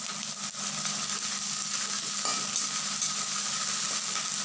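Freshly added potato sticks sizzling in hot oil in a metal kadhai, stirred with a metal spatula that scrapes the pan.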